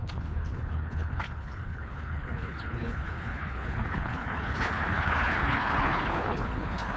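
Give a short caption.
A car passing on the road.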